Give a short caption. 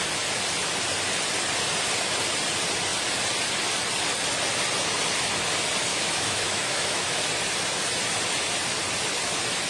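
Heavy rain pouring down: a loud, steady hiss of a downpour.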